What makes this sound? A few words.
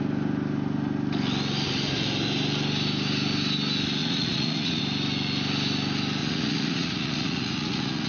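chipping hammer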